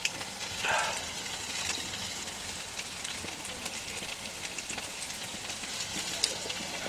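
Meatballs frying in a pan: a steady sizzling hiss scattered with sharp crackling pops.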